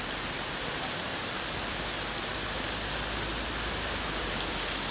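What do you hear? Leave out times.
Heavy rain pouring steadily onto a flooded street, a continuous even hiss of rain on standing floodwater.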